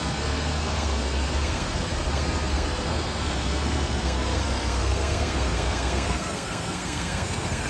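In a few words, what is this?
river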